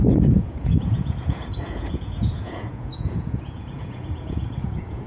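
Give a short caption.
Small birds chirping.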